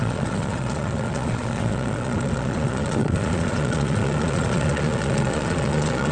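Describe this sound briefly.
Tracked combine harvester's diesel engine running steadily while it cuts ripe paddy.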